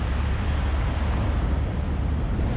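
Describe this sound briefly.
Semi-truck diesel engine running at low speed with a steady low rumble.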